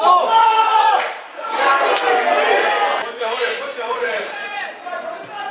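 Men's voices shouting and calling out loudly, with a sharp knock a little over one and a half seconds in.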